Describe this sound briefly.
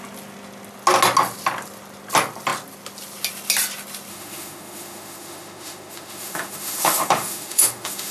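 A large kitchen spatula scraping and knocking against a cooking pot and frying pan in scattered short bursts, as spoonfuls of rice and stew mixture are scooped and layered into the pot.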